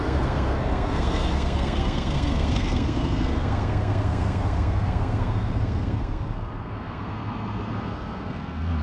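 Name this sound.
truck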